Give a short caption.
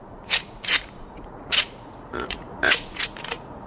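Irregular series of sharp clicks and clacks, hard objects knocking together, in two runs.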